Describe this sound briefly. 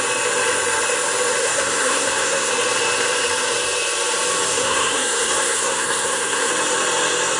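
Steady hiss of a Fog Buster air-mist coolant nozzle spraying onto an end mill as it cuts aluminium plate on a CNC milling machine, with the machine's faint steady hum underneath.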